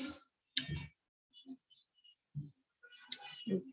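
A few faint, irregular clicks and short knocks picked up by an open microphone. A snatch of distant voice comes in near the end.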